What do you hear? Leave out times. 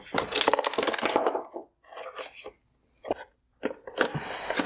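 Cordless screwdriver running to back T20 Torx screws out of the plastic headlight housing.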